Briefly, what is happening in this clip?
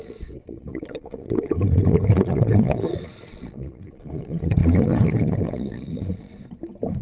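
Scuba diver breathing underwater through a regulator.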